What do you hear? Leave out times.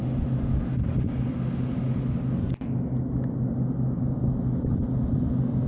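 New Holland TX65 combine harvester's diesel engine and machinery running steadily under load while cutting wheat, a constant low drone.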